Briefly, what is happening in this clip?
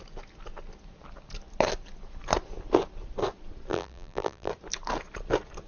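Close-miked chewing and biting: soft, wet chewing of spicy noodles.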